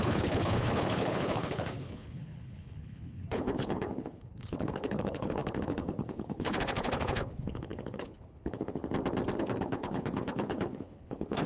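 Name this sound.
machine gun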